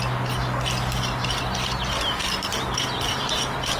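Small metal clicks and light clinks as a threaded rod end and nuts are turned and handled on an anti-roll bar link, over a steady low hum.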